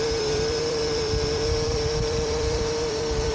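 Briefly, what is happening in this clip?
Parrot Anafi quadcopter hovering.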